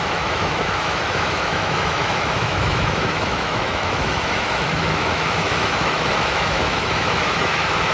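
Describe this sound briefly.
John Deere X9 combine harvesters running while harvesting.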